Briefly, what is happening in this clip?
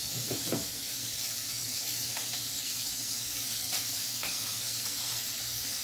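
Vegetarian chicken pieces frying in a hot pot with a steady sizzle, with a few short clinks of a utensil against the pot.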